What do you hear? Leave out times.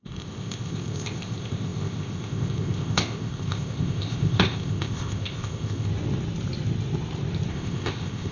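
Battered tempe gembus frying in a wokful of hot oil: a steady sizzle with scattered crackles and pops.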